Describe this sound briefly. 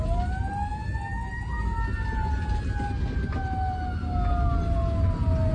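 Fire engine siren wailing, heard from inside the moving cab over the steady rumble of the truck's engine and road noise.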